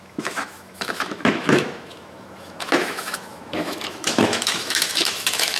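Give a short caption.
Handling sounds of a smartphone and a clear plastic case.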